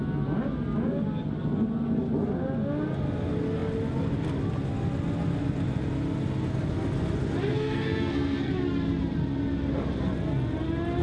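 Several racing motorcycle engines, a Honda among them, running and revving, their pitch repeatedly rising and falling.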